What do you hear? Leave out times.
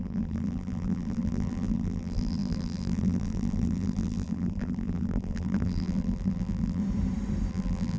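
Steady wind noise on the microphone of a camera mounted on a road bike riding at about 30 mph, with road noise underneath.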